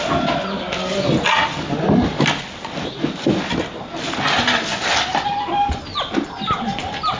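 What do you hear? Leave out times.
Chickens clucking in a farmyard, with the scrapes and sharp knocks of a broom being worked over the ground.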